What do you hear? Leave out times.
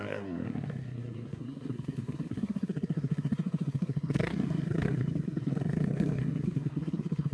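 Honda PCX150's single-cylinder four-stroke engine through a LeoVince GP-Corsa full exhaust: the scooter rides in and slows with its engine note falling.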